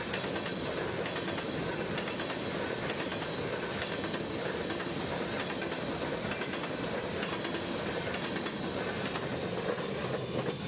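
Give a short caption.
Union Pacific intermodal freight train rolling past close by: a steady loud rumble of its cars, with steel wheels clicking over the rail joints.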